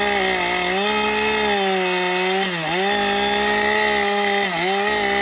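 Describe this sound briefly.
Gas chainsaw ripping a large log lengthwise along the grain under full throttle.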